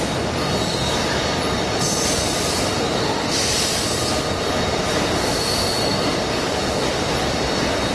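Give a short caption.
Amtrak passenger cars rolling past with wheel clicks over the rail joints.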